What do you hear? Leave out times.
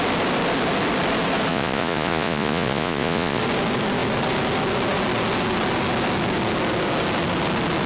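Long March 2C rocket's hypergolic first-stage engines firing at liftoff.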